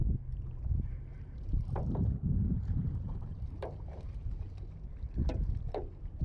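A hooked fish thrashing and splashing at the surface close to the bank, with a string of separate splashes starting about one and a half seconds in. Wind rumbles on the microphone throughout.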